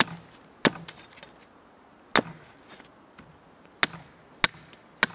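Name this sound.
hatchet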